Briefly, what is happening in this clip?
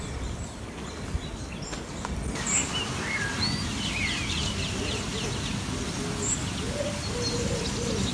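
Outdoor garden ambience: scattered birdsong chirps over a steady low background noise, the background changing abruptly several times where the clips are cut together.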